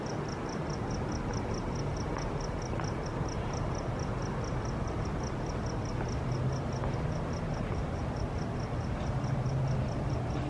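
A cricket chirping steadily, about four chirps a second, over a low steady background hum.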